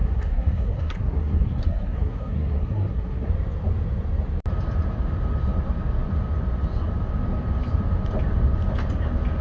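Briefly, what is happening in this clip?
Steady low rumble of a moving train heard from inside the carriage, with a few faint clicks.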